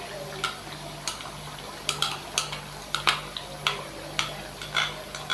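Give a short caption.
A spatula scraping and tapping onion paste out of a glass bowl into a cooking pan: a run of irregular light clicks and knocks.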